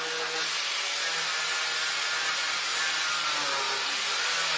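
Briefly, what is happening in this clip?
Angle grinder cutting into a steel radiator pipe to remove the old pipe union.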